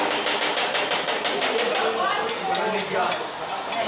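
Metal spatulas clacking rapidly against a steel teppanyaki griddle, several sharp strikes a second, thinning out about halfway through, with restaurant chatter underneath.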